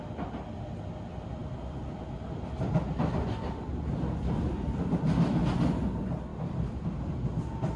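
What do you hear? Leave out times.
Interior of a Kawasaki C151 metro train running between stations.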